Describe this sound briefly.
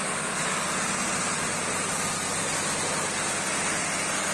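Belarus MTZ-1221 tractor's six-cylinder diesel engine running loud and steady, hitched to a stuck box truck.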